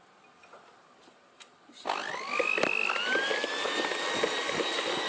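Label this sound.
hand mixer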